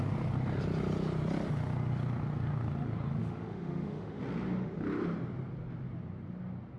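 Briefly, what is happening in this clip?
Motorcycle engine passing close by.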